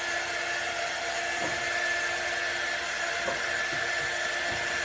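Small handheld craft heat tool running steadily, its fan blowing hot air in an even whirr with a faint hum, drying freshly applied ink on a cotton towel.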